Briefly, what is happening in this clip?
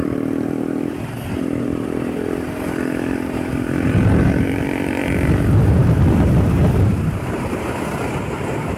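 Motorcycle engine running on the move, its note rising and falling with the throttle.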